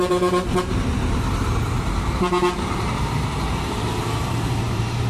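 Scania K360iB coach's horn sounding twice, a pulsing toot about a second long and then a short toot about two and a half seconds in, over the coach's engine running as it pulls away.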